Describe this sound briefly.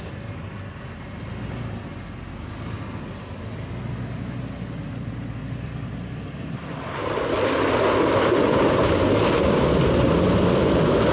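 Toyota 4Runner engine running at crawling speed off-road.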